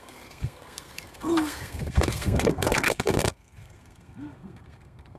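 Loud rubbing and crackling of the phone's microphone being handled for about two seconds, cutting off suddenly to quiet.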